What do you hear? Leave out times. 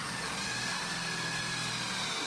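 Cordless drill with a paddle bit boring up into a wooden overhead beam.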